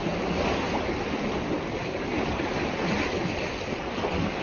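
Steady wash of sea water against breakwater rocks, an even hiss without distinct splashes.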